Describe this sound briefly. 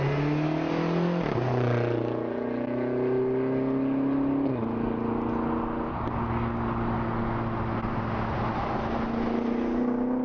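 Twin-turbo S63 V8 of a heavily tuned 2019 BMW X6M with Eisenmann exhaust and Dinan mufflers, heard from outside at the rear while driving hard.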